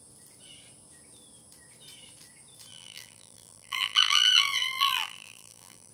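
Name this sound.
rooster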